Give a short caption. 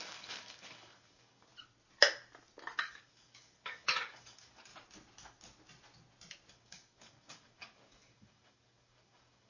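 Kitchen handling noises as cheese is got out of a plastic bag.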